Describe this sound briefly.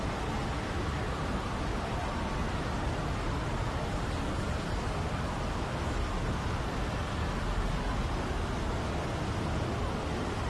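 Many video soundtracks layered on top of each other and sped up, blending into a loud, steady hiss-like noise with faint tones wavering underneath.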